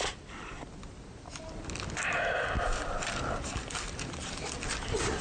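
Thin Bible pages being turned by hand: one quick swish of a page just after the start, then a longer run of papery rustling and flicking from about two seconds in.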